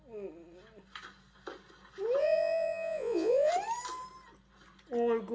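A person's drawn-out, whining vocal cry lasting over a second, dipping in pitch and then sliding up higher, with short muffled vocal sounds near the end.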